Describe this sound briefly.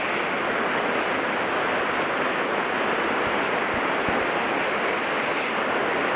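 Steady rush of a rocky mountain stream: water cascading and running over boulders into a pool.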